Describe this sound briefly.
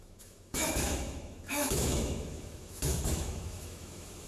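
Muay Thai strikes landing on a hanging heavy bag.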